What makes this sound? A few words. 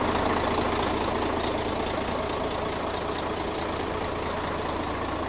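truck engine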